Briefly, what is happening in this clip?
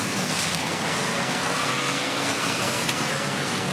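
A pack of dirt-track sport modified race cars running at speed, their V8 engines a loud continuous drone. Several engine notes rise and fall as the cars go round the track.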